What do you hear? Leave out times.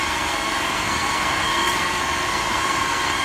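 Rear-load garbage truck's engine idling steadily, with a steady high whine over the engine noise.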